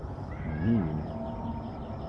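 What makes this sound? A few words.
dog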